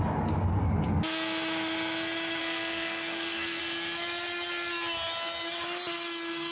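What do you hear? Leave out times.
A corded oscillating multi-tool cuts through a plywood board with a steady, high-pitched buzz.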